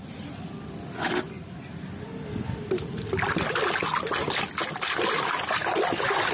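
Water sloshing and splashing in a plastic basin as a muddy toy is swished and scrubbed in it, faint at first and busier from about two and a half seconds in.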